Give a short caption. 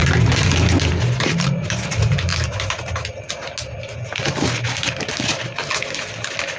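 Hands folding a sheet of origami paper on a wooden table: the paper rustles and crinkles, with quick ticks and taps as fingers press the creases flat.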